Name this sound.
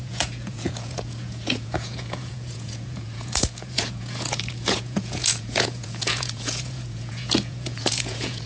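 slime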